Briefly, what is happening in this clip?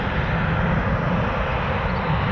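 Eurofighter Typhoon jet engines running.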